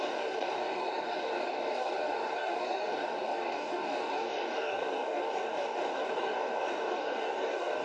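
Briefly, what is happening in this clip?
Simulated diesel truck engine sound from the Tamiya Scania R620 RC truck's MFC-03 sound unit, running steadily through its small speaker.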